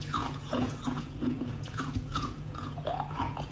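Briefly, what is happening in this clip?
Ice cubes crunched between the teeth and chewed up close to the microphone.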